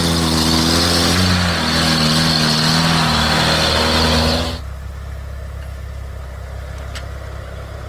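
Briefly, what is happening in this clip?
Off-road 4x4 engine revving under load while climbing a snowy slope, its pitch rising and falling with the throttle.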